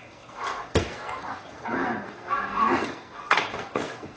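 A Doberman making short vocal sounds during tug play with a toy, with a couple of sharp knocks, one about a second in and another near the end.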